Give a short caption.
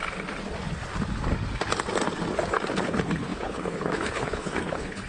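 Mountain bike rolling down a trail, its tyres running over fallen leaves and dirt, with clicks and rattles from the bike over bumps.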